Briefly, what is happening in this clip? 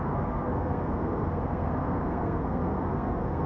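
Steady jet cabin noise in flight on an Airbus A321-211, heard from a seat over the wing: the CFM56 turbofan engines and rushing airflow make a continuous low rumble with a faint steady hum, unchanging throughout.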